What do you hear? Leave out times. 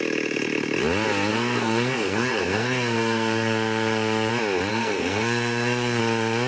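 Two-stroke chainsaw ripping lengthwise along a very large log, running continuously under heavy load. Its engine pitch repeatedly sags and climbs back as the bar is worked through the cut.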